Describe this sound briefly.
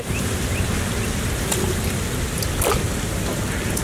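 Wet goat tripe being peeled and handled by hand over a steel bowl.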